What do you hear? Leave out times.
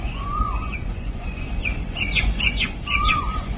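Birds calling.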